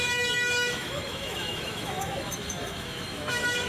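Vehicle horn honking in street traffic: one long honk of about a second at the start, and a shorter honk near the end.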